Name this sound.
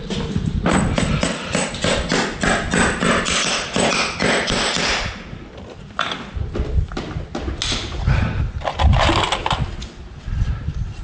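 hammer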